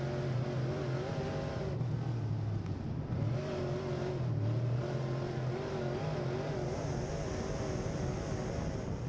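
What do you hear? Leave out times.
Super Late Model dirt car's V8 racing engine heard from inside the car at race speed.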